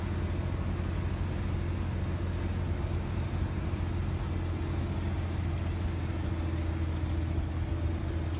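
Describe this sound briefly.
Deutz-Fahr C7206 combine harvester running steadily while harvesting wheat: a deep, even engine hum under the constant noise of its threshing and header machinery.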